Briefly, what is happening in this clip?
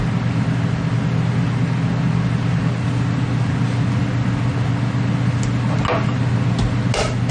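A wooden spoon clicking and scraping against a small glass bowl while a sauce is mixed.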